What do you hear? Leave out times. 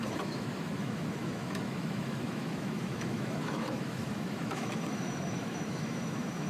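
Axial SCX10 RC rock crawler's electric motor and drivetrain whining as it crawls slowly over rocks. The thin high whine drops out briefly a few times, and there are four or five sharp knocks against the rock.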